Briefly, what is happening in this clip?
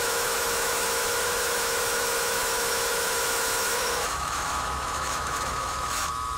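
Milling machine running with a face mill cutting a metal anvil block: a steady motor whine and hum.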